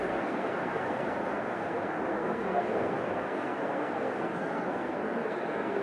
대한민국 서울특별시 서초구 동작역 1번출구 - Dongjak Station, Gate No.1
Dongjak Station, Gate No.1, Subway bridge alongside a stream
동작역 1번출구, 동작대교
동작구, 서울, 대한민국, 18 September